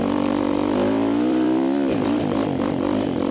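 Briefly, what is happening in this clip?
Honda CRF450 four-stroke single-cylinder dirt bike engine running under load as it is ridden across sand. The revs keep rising and falling.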